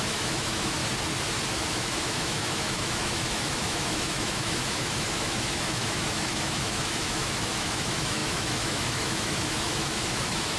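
A small waterfall spilling over a rock ledge into a rocky creek: a steady, even rush of water.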